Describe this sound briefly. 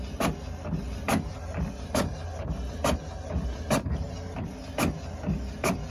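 HP Photosmart Plus inkjet printer printing a picture, slowly.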